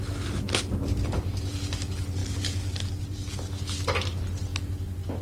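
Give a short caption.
Gift wrapping paper being crinkled and torn open, in scattered bursts of rustling and small crackles, over a steady low hum.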